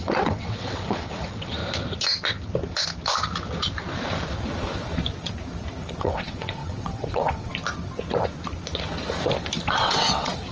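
Close-miked scattered sharp clicks and taps of a beer can and food packaging handled on a table, with gulps of beer drunk from the can about halfway through.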